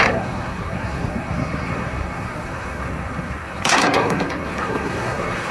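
Skateboard wheels rolling on concrete, a steady rumble, broken by one loud, sharp clack of a board about three and a half seconds in.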